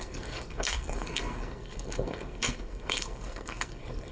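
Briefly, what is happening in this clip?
Close-miked chewing of a mouthful of fast-food sliders and fries.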